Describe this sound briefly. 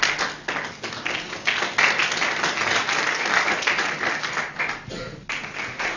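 Audience applauding: a dense patter of hand claps that thins briefly a few times before picking up again.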